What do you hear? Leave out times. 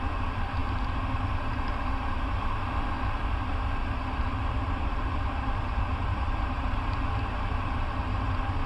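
Light aircraft's engine and propeller droning steadily, heard inside the cockpit during a night approach and landing, with a deep low hum.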